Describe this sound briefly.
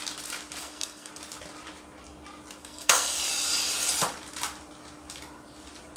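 DBF1000A continuous band sealer with nitrogen flushing running with a steady hum, while paper-and-foil snack bags rustle and clatter as they are handled.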